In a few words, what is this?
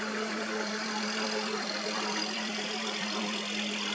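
vehicle engine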